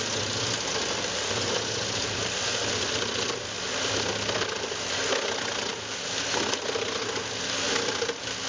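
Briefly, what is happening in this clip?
Tractor-driven Mus-Max wood chipper chipping logs fed in by its loading crane: a loud, steady machine noise of the chipper running under load, with the tractor engine beneath it.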